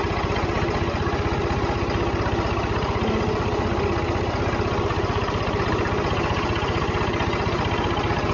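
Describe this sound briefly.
The turbocharged diesel engine of a New Holland 3630 tractor runs steadily at low revs while the tractor is driven slowly.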